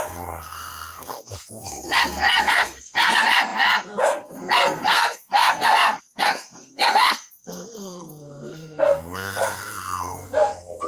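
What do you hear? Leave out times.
Puppies barking in repeated bursts with short pauses between, with some growling.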